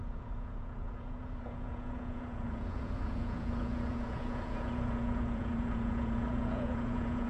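Semi truck's diesel engine running with a steady hum, heard from inside the cab, growing slightly louder about two and a half seconds in.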